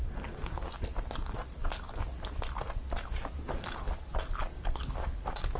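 Close-miked chewing and crunching of crisp pani puri shells: a dense run of irregular crackles and crunches, over a steady low hum.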